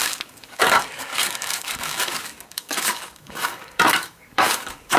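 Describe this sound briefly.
Metal spatula chopping and scraping through crispy roasted smashed potatoes in a stainless steel roasting pan. About a dozen crunchy strokes come at an uneven pace.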